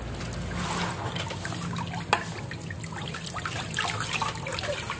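Water poured by hand trickling and splashing over a puppy standing in a metal basin of water, with many small splashes and one sharp click about two seconds in.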